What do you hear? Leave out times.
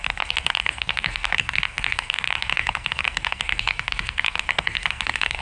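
Fast, continuous typing on a Jelly Evolv custom mechanical keyboard with lubed and filmed Gateron Oil King linear switches, foam-dampened case and PBT keycaps, giving a creamy clack.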